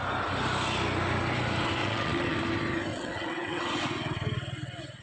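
A motor vehicle's engine running close by, growing louder over the first second and fading near the end.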